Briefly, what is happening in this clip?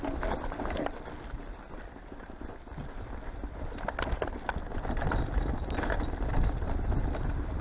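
Mountain bike riding fast down rough grassy singletrack: the tyres rumble over bumpy turf and the bike rattles and knocks in an uneven rhythm.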